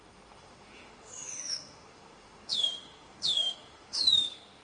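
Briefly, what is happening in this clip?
Juvenile bald eagle calling.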